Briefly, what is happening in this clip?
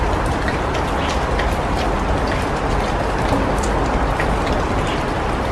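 Light spring rain falling steadily, with many individual drops ticking through a steady patter over a low rumble.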